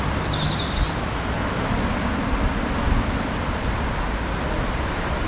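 Outdoor ambience: small birds chirping several times over a steady low rumble.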